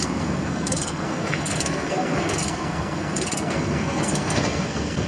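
Steel tie-down chain and binder clicking and clinking at an even pace, about once a second, as the excavator is chained down on the truck deck, with a diesel engine running steadily underneath.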